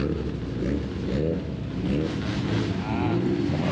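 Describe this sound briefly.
Modified car engines running at low revs through loud aftermarket exhausts, the pitch wavering up and down as the cars creep around slowly.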